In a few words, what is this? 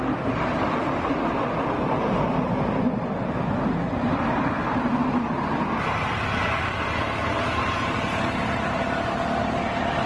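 engine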